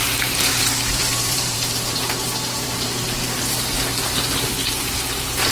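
Oil sizzling steadily in a frying pan around a breaded cutlet and a potato patty, with a light tap near the end.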